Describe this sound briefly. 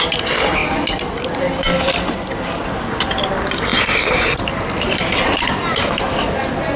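Forks and spoons clinking and scraping on ceramic plates as noodles are eaten, in irregular light clicks.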